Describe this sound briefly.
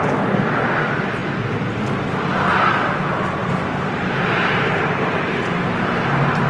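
Distant engine noise.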